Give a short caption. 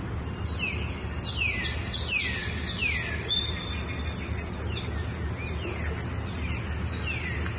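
Nature ambience: a steady high insect chorus runs unbroken.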